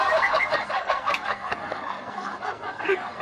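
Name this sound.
laughter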